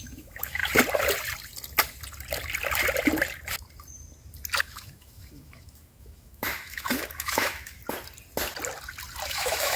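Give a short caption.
Raw pork tripe being washed by hand in a shallow stream: irregular sloshing, trickling and splashing of water, with several louder bouts of splashing as a bowl is dunked and swept through the water.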